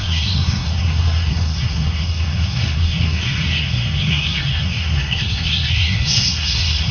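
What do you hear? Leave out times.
Forest ambience: birds chirping on and off throughout, over a steady high insect drone and a constant low rumble.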